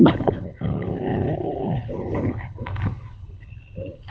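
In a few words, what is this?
dog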